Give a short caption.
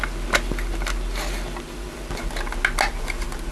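Hard plastic shell parts of a 1999 Thinkway Ultra Buzz Lightyear toy being handled and fitted back together by hand, with a scatter of sharp clicks and knocks over a low handling rumble.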